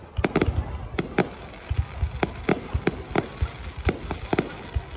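Aerial fireworks display: shells and rising comets bursting in an irregular rapid series of sharp bangs, about three a second, over lower booms.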